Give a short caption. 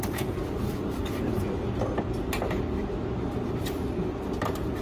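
Scattered light clicks, clinks and knocks of parts and wiring being handled while a controller harness is routed and tucked under a car, over a steady low hum.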